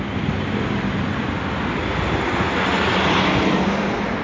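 A car driving past on the street, its tyre and engine noise swelling to a peak about three seconds in and then fading.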